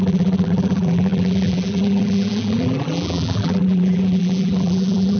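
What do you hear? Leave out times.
Turbocharged diesel engines of light super stock pulling tractors, held at high rpm as a loud steady drone.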